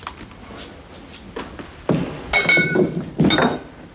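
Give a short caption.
A glazed pot being handled on a mantelpiece.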